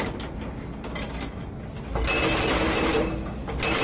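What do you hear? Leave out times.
Hydraulic breaker on a Volvo EC210D excavator hammering concrete pile offcuts with a rapid stream of blows.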